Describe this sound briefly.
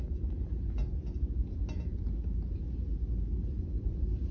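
Steady low room hum with a few faint clicks.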